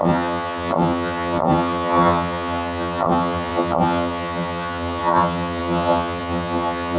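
Soft knocks of a pie dish shifting and being turned on a wooden cutting board while the pie crust's edge is crimped by hand: a handful of short taps at irregular intervals, the clearest in the first half.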